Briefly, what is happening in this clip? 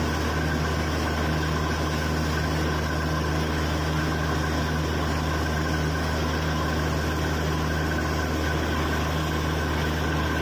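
Borewell drilling rig's engine running steadily with water and air blowing out of the borehole.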